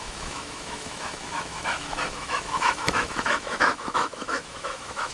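Two American bulldogs play-fighting at close quarters, making quick, short, breathy sounds several times a second for about four seconds, starting a second in. A single sharp click about two and a half seconds in.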